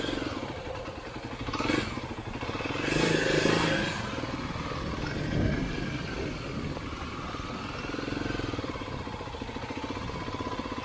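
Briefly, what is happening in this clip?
Dirt bike engine running at low speed, its pitch rising and falling with the throttle, with a few scattered knocks and clatter as the bike rides over a rough, rocky dirt track.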